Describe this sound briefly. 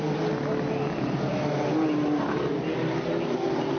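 A pack of Heritage F2 stock cars racing round an oval, several engines revving up and down as they lap past.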